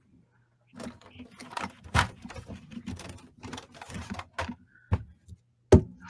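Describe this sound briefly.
Art supplies handled and set down on a tabletop: a run of clicks, taps and rustling.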